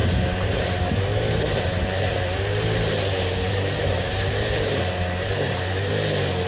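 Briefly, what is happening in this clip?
A motor droning steadily, its pitch wavering slightly, with a few faint clicks.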